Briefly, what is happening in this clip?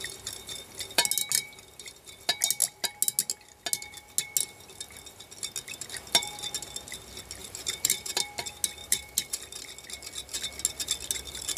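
A stirring rod clinking and scraping against the inside of a beaker in rapid, uneven ticks as a cloudy solution of urea and nitric acid is stirred.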